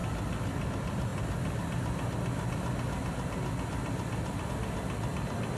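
Texilmesa T16 yarn rewinding machine running steadily as it winds yarn onto a package, with a fast, even ticking over a constant mechanical hum.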